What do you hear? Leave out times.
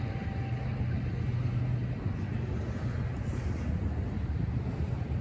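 Double-stack intermodal well cars rolling slowly past, about 15 mph, their steel wheels on the rails making a steady low rumble.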